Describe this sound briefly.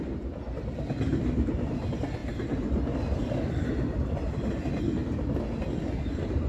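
Freight train of loaded flatcars rolling past close by: a steady rumble of steel wheels on the rails, with repeated wheel clicks and gentle swells as the cars go by.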